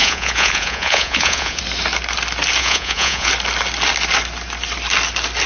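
Paper or plastic crinkling and rustling as a gloved hand handles packaging and shop towels, with two sharper clicks, about a second in and near the end.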